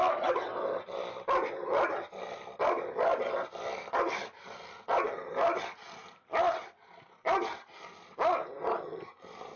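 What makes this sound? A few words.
dog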